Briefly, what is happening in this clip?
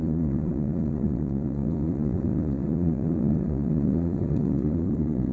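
Jet airliner's engines and airflow heard inside the passenger cabin during the takeoff and initial climb: a steady, low, even noise.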